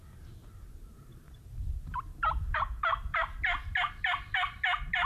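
Turkey yelping: a run of about fourteen evenly spaced yelps, about three a second. The run starts about one and a half seconds in, with the first notes softer.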